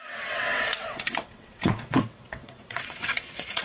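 Craft heat tool's fan running and then winding down with a falling whine, followed by several sharp knocks and taps as the tool is set down and the card panels are handled.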